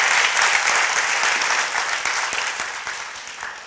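Audience applauding, the clapping dense at first and dying away over the last second or so.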